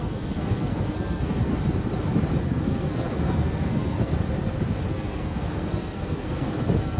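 Boat under way, its motor running steadily under heavy wind buffeting the camera microphone, a rough, continuous low rumble.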